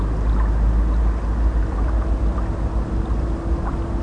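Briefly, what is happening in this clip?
Wind rumbling on the microphone, with a faint steady hum and a few light ticks above it.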